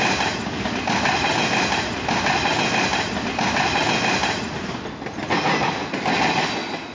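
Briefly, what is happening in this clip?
Train cars rolling past, wheels clacking over rail joints in a steady rhythm.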